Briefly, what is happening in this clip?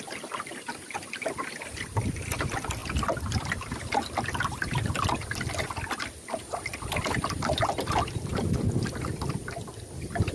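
Water splashing and small irregular knocks around a small wooden fishing canoe, many short sounds one after another.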